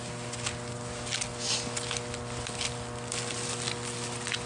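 Gloved hands digging through loose soil and picking out tubers: scattered soft rustles and small clicks, the sharpest about two and a half seconds in, over a steady low hum.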